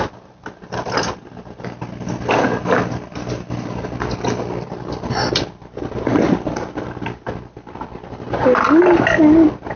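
Irregular rustling and crinkling, with one sharp click about six and a half seconds in and a brief voice near the end.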